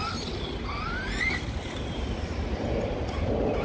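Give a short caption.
Brushless electric motor of a JLB Racing Cheetah RC truck whining in short rising bursts as the throttle is blipped, a handful of times, over a steady low rumble.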